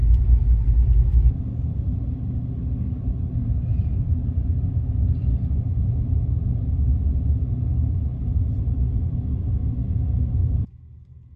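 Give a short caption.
Steady low rumble, like a small machine's hum.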